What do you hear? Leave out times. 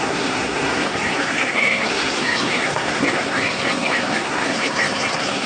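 Waterfall rushing steadily, with many wild birds chirping and trilling over it in short, repeated calls.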